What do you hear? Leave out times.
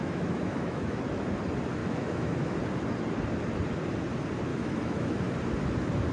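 Steady broad rushing noise.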